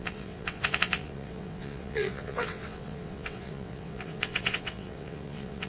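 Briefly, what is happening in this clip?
Chalk writing on a blackboard: two quick runs of sharp taps and strokes as a structure is drawn, with a brief chalk squeak between them, over a steady low hum.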